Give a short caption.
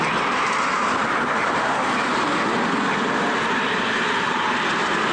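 Boeing 737 jet engines spooling up for takeoff.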